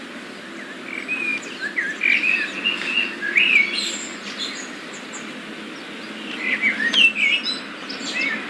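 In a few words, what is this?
bird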